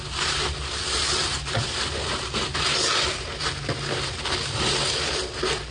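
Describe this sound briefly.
Sudsy sponge squeezed and wrung by rubber-gloved hands in a sink of foamy water: repeated wet squishes, unevenly spaced.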